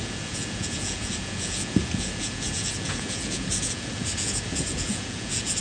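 Marker pen writing on a whiteboard: a run of short, faint scratchy strokes as words are written out.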